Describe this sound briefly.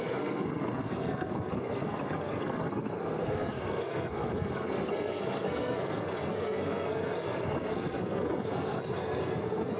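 Helicopter hovering low overhead: a steady rotor and turbine noise with a thin high whine, mixed with surf breaking on rocks.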